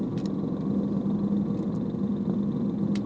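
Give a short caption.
A boat's engine running steadily, heard on board as a constant hum, with a few faint ticks over it.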